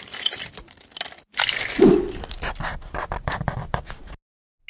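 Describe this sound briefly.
Plastic LEGO bricks clicking and clattering in quick, irregular runs.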